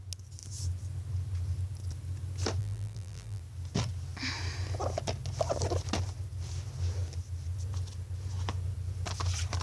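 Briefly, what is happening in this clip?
Plastic DVD cases being handled: irregular sharp clicks and snaps with some crinkling, over a low steady hum.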